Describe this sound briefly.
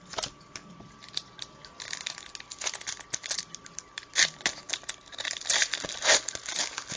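A 2011-12 NBA Hoops trading-card pack's wrapper being torn open and crinkled.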